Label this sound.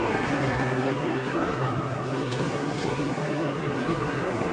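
room ambience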